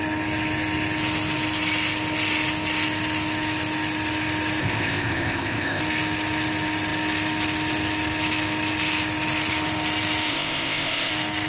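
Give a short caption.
Surgical straight handpiece spinning a long diamond bur at a steady pitch as it cuts a slot into a model skull.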